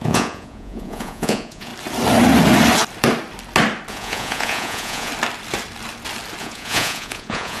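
A cardboard shipping box being opened: sharp snips and clicks as scissors cut its plastic strapping, a louder rough rustle of cardboard about two seconds in with two sharp clicks just after, then plastic air-cushion packing crinkling as it is handled.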